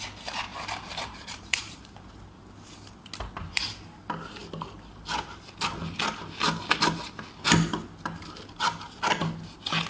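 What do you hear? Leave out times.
Small scissors snipping paper into pieces over and over, at an irregular pace, with paper rustling and rubbing between the cuts.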